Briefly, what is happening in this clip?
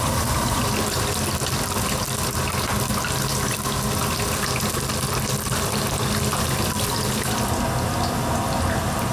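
Kitchen sounds at a Korean street-food stall: a steady watery hiss over a low hum, with frequent short clinks of metal utensils.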